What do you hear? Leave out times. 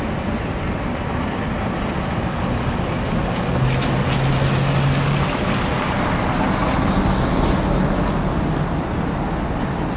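Steady city street traffic rumble.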